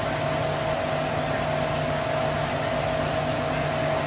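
Steady whir of a running motor or fan, with a constant hum and no change in level.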